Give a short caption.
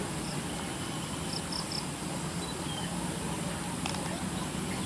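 Evening chorus of crickets and other insects over flooded rice paddies: a steady high-pitched trill.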